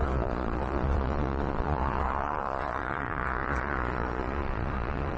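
Steady wind noise on the microphone and street traffic heard from a moving e-scooter, with a passing vehicle that swells and fades a little past the middle.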